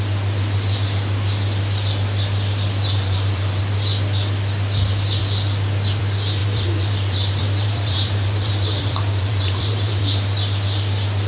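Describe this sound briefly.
Small birds chirping in quick, irregular high calls, over a steady low hum.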